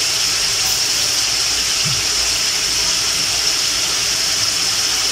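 Pork steak slices simmering in soy-calamansi sauce in a steel wok: a steady bubbling sizzle.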